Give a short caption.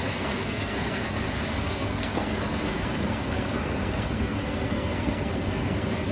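Water poured from an electric kettle into a mug and tipped from the mug into a pot of browned lamb on the stove, cup after cup, over a steady hum.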